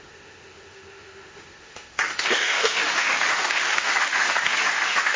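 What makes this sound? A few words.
applause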